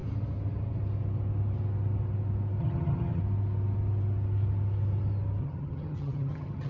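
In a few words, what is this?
machinery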